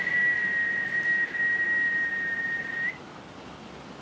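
A person whistling one long, steady high note, held for about three seconds, that flicks slightly upward as it stops.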